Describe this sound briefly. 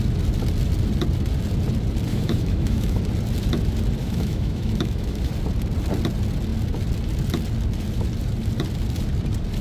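Heavy rain striking a moving car, with many sharp, irregular drop impacts over a steady low rumble of road and engine noise.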